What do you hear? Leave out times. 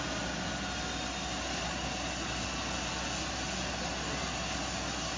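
MD 902 Explorer helicopter running on the ground with its main rotor turning, a steady, unbroken engine and rotor noise.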